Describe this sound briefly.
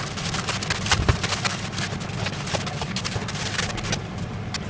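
Kitchen work at a counter: many small clicks and clatters of utensils, dishes and packaging over a steady low hum.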